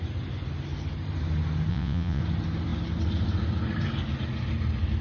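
Steady low engine rumble, with a faint engine note that comes in about one and a half seconds in and rises slightly in pitch.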